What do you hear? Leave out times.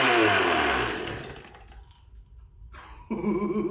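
Small two-stroke Poulan Pro leaf-blower engine, running on nitromethane RC car fuel, winding down from high revs.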